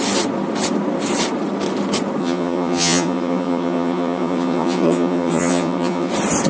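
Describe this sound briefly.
Boning knife edge slicing through a sheet of printed paper to test its sharpness: a series of short, hissing rasps at uneven intervals, one per cut.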